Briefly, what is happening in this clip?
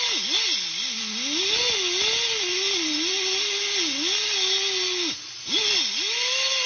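Hammer blows on a cold chisel against seized screws.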